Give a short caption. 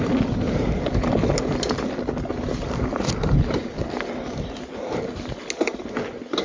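Mountain bike rolling fast down a dirt singletrack: tyres rumbling over the dirt, with the bike rattling in sharp clicks and knocks over roots and bumps.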